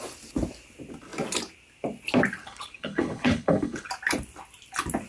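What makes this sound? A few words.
pouring water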